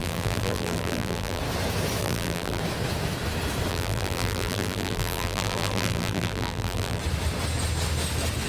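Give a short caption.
Freight train of coil cars and gondolas rolling past at close range: a steady rumble with wheels clacking over the rail joints.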